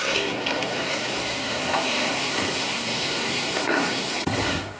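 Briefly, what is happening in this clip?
Bandsaw cutting a curve in an oak board, running with a steady high tone.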